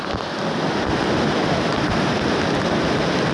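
Heavy rain pouring onto the surface of a stream pool: a steady hiss of falling rain with scattered sharper drop taps.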